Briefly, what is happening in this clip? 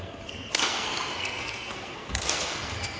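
Badminton rally.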